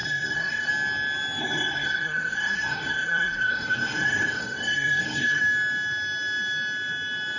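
Steel billet induction heating furnace in operation, its coils giving a steady high-pitched whine with fainter higher overtones, over rough machinery noise from the line.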